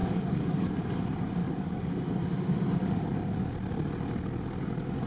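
Engine of a modified UAZ off-road vehicle running steadily as it drives slowly, a steady low drone.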